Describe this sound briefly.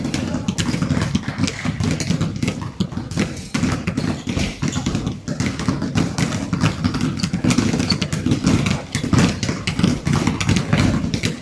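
Several basketballs being dribbled at once on a gym floor: many overlapping, irregular thuds echoing in the hall.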